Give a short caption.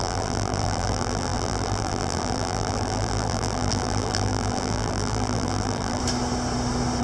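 Cabin noise of a double-decker bus cruising on an expressway.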